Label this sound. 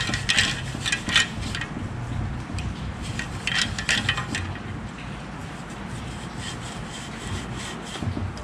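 clinking objects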